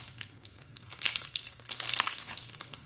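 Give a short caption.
Foil wrapper of a Panini Mosaic basketball card pack being torn open and pulled apart by hand.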